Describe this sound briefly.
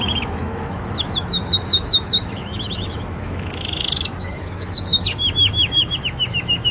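Caged canary singing in long phrases of chirps and rapid trills.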